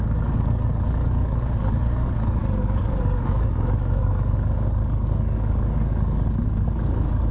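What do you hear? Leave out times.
BMW R1200 GS Adventure's boxer-twin engine running steadily at low trail speed, heard from on board.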